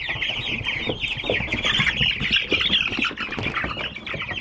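A brooder full of young meat-bird chicks peeping nonstop, many high cheeps overlapping into one continuous chorus.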